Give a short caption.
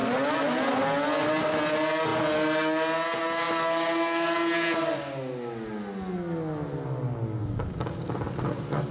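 Naturally aspirated Mazda 13B two-rotor rotary engine in a Mazda R100 drag car.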